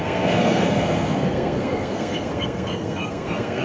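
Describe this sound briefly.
Outdoor street background: a steady low murmur of crowd and traffic noise.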